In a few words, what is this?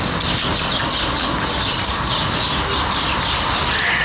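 bird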